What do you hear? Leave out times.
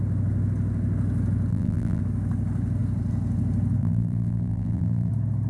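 Land Rover Discovery's engine pulling through deep mud ruts.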